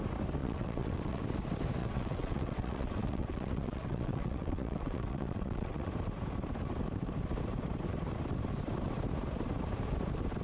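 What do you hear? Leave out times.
A car driving along a snow-covered road.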